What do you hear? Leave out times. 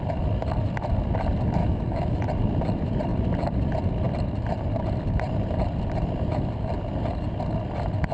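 Steady rumble of wind and rolling noise while travelling along a dirt track, with faint scattered clicks.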